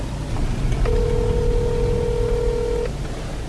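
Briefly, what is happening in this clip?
Phone ringback tone heard through the phone's speaker.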